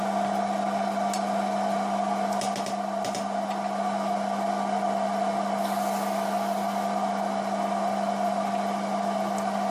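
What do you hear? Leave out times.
Steady whirring hum of an electric fan motor, with a low droning tone.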